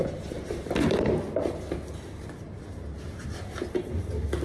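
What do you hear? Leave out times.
Objects being handled in a small room: scattered clicks and knocks.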